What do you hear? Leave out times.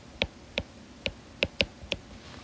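About a dozen faint, sharp clicks at an irregular pace, the kind made by handling a computer or tablet while writing notes.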